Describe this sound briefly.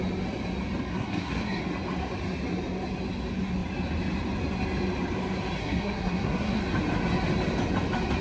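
Freight train's cars rolling past: a steady rumble and clatter of steel wheels on the rails.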